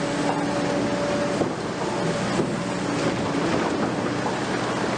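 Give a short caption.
Liebherr R 950 Demolition long-reach excavator at work: its engine and hydraulics give a droning tone that comes and goes. Over it runs a continuous rushing hiss with scattered clatter of broken concrete and debris falling down the building.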